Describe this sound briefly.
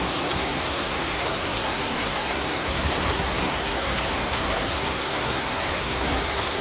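Steady rain falling on clay roof tiles and into a swimming pool, an even hiss of drops and splashes.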